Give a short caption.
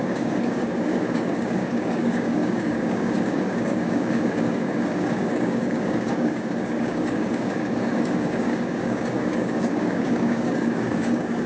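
Hotpoint Aquarius+ FDW70 dishwasher's wash pump running steadily during a wash cycle: a constant motor hum with water spraying and splashing inside the tub from the lower spray arm.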